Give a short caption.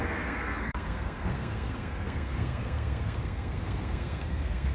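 Steady city street traffic noise from cars passing on the road.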